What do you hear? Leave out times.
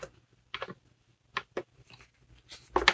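Clicks and rustles of stiff fabric and plastic sewing clips being handled.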